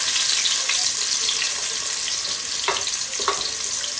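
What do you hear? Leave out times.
Sliced onions sizzling in hot oil in an aluminium pot, stirred with a wooden spatula that knocks against the pot.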